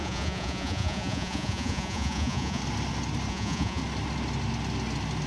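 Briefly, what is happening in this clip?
Diesel engine of a Hitachi tracked excavator running steadily while the machine levers itself up onto a logging truck with its boom.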